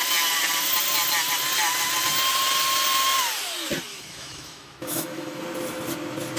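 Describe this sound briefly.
Handheld angle grinder with a flap disc grinding and sanding a carved wooden vase: a steady high motor whine over the rasp of abrasive on wood.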